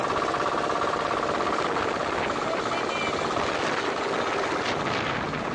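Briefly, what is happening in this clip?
Small wooden boat's engine running steadily under way.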